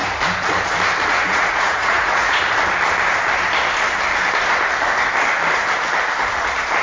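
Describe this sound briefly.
Audience applauding.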